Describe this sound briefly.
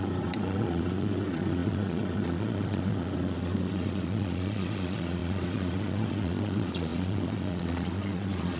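Steady low rumble throughout.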